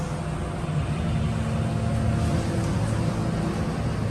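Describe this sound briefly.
Otis Series 2 elevator car travelling between floors.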